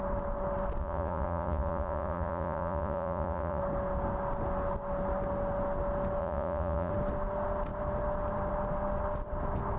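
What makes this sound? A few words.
car exhaust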